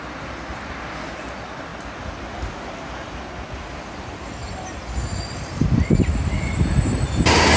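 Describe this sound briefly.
A Great Western Railway Hitachi Intercity Express Train passing close by on diesel power.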